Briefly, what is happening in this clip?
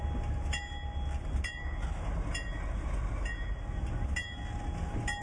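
Norfolk Southern diesel locomotive running with a heavy low rumble as it slowly moves past, pulling C&O 614's tenders.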